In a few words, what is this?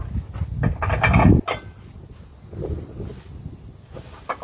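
weight plate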